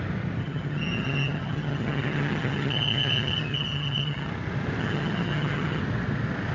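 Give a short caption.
Steady road noise of a Honda motor scooter riding through town traffic.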